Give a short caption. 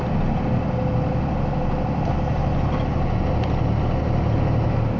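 Box truck driving at about 32 mph, heard from inside the cab: a steady mix of engine and road noise, with a few faint ticks.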